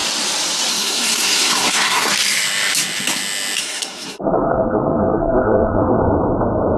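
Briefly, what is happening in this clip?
Lionel O gauge electric toy train running past close by on three-rail metal track, with a steady clattering run and wheels clicking over the rail joints.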